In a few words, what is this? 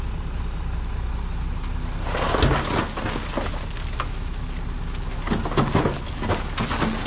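dump truck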